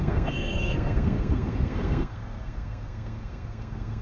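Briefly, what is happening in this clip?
Wind buffeting the microphone and road noise while moving along a highway beside a JCB 3DX backhoe loader.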